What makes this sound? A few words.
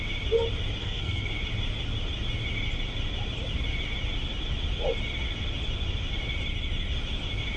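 insects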